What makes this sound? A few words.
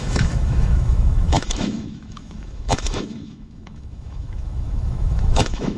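shotgun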